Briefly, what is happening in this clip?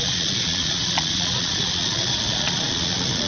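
Steady outdoor background noise.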